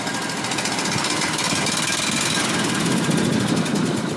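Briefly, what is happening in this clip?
Small Honda gas engine driving a tanker trailer's centrifugal pump, running steadily up close.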